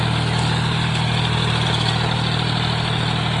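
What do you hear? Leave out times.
Tractor engine running steadily while pulling a seed drill through tilled soil.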